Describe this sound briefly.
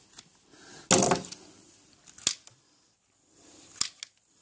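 Hoof shears snipping through a cloven hoof during trimming.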